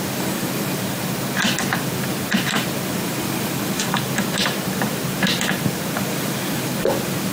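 Push buttons on the front panel of a Technics SL-P1200 CD player clicking as they are pressed and released: short, sharp clicks in small clusters of two or three, about a dozen in all, with the last single click near the end.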